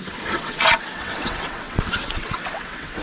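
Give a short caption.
A canoe pushing through a narrow marsh creek, with grass and sedge from the banks rustling and scraping along the hull and a few sharp knocks.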